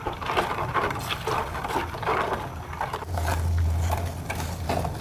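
Metal ladle stirring boiling tamarind and palm-sugar cuko sauce in a pot: irregular light clinks and scrapes of the ladle against the pot over the bubbling and swishing liquid. A low hum comes in for about a second and a half past the middle.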